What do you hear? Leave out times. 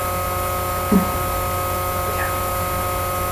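Steady electrical hum and buzz on the recording, with a few faint fabric rustles and a short soft thump as a T-shirt is pulled off and handled.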